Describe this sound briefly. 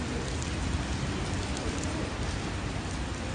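Steady rain falling, an even hiss without a break.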